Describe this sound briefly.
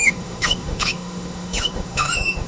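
Marker squeaking on a glass lightboard as a box is drawn around a formula: about five short, high squeaks, some bending in pitch, over a faint steady electrical hum.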